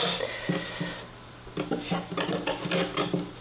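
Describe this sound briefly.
Knocks and bumps on the Cerwin-Vega LA110 subwoofer cabinet as the stuck plate amplifier is forced out from the inside by hand.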